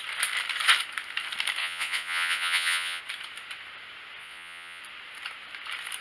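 Small clear plastic parts bag crinkling and rustling with small clicks as tiny screws and propeller covers are put back into it. It goes quieter about three seconds in and picks up again near the end.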